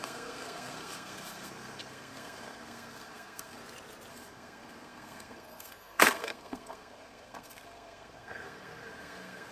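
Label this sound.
fish handling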